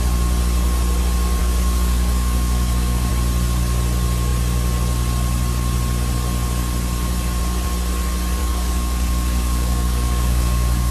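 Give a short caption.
Steady electrical hum with a thin high whine and hiss, unchanging throughout. It is the noise floor of an old video recording, with no distinct race sound heard.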